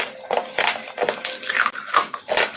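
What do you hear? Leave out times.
Close-miked biting and chewing of ice.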